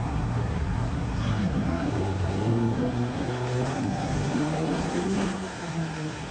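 Diesel drag-racing pickup's engine running loud, then revved in one long rising sweep for about three and a half seconds before the revs drop back, with a faint high whistle falling in pitch after the peak.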